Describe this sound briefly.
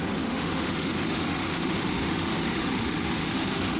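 Hidromek HMK300LC-3 excavator's diesel engine running under working load: a steady hum with a higher tone that comes and goes.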